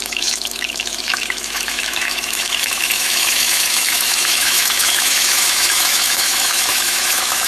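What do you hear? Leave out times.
Miya no tare steak sauce hitting a hot frying pan around hamburger patties and sizzling. It starts suddenly with lots of sharp crackling pops.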